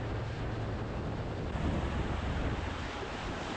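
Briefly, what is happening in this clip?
Bass boat underway: wind rushing over the microphone and water noise.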